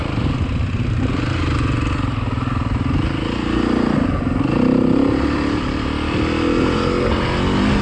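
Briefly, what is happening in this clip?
Dirt bike engine pulling away from a stop and running under load along a sandy trail, its revs rising and falling through the gears.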